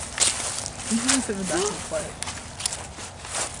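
Footsteps of people walking, a series of irregular soft steps, with faint talking in the background partway through.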